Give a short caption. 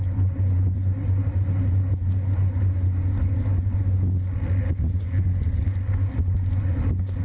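Wind rushing over the microphone of an action camera on a racing bicycle at about 25 mph: a loud, steady, low rumble.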